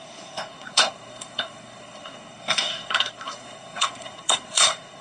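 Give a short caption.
Light, irregular clicks and taps of small hardware being handled as the rear expansion-slot bracket plate of a Lian Li O11 Dynamic Mini PC case is unscrewed and worked loose.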